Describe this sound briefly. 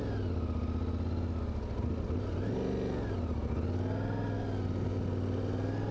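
Yamaha Ténéré 700's parallel-twin engine pulling away in slow traffic, its revs rising and falling a few times.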